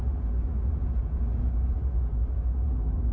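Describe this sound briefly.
Steady low rumble of a car in motion heard from inside the cabin: engine and road noise.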